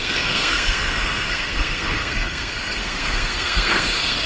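Small wind-driven waves breaking and washing up the lake shore, with wind rumbling on the microphone; the wash swells at the start and again about four seconds in.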